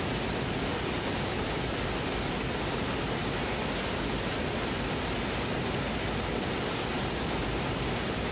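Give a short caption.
A small waterfall cascading over boulders into a foaming pool: a steady, unbroken rush of white water.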